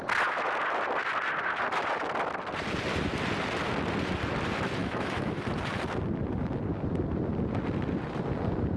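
Wind buffeting a camera microphone in paragliding flight: a steady rushing, with a sharp loud gust burst about half a second in. The rushing turns duller about two-thirds of the way through.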